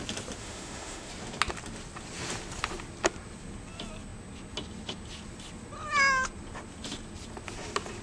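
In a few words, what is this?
cat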